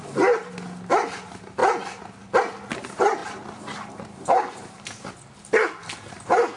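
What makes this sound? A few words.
dog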